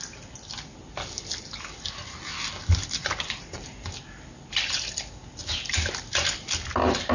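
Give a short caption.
A hand squeezing and kneading wet mashed potato dough in a glass bowl.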